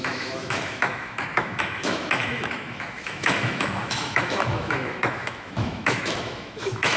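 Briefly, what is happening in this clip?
Table tennis ball clicking off bats and the table in a series of rallies.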